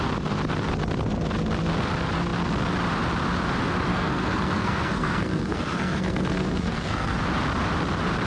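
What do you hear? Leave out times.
Rally motorcycle engine running under way.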